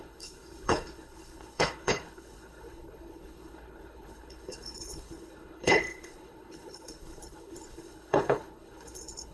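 Glass jars clinking and knocking against each other and the countertop while coloured rice is poured from one jar into a mason jar: a handful of sharp clinks, one about five and a half seconds in ringing briefly, with soft hissing patches of rice grains sliding in between.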